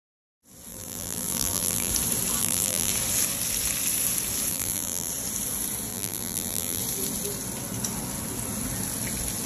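Steady sizzling hiss of food frying, starting about half a second in and swelling over the next second.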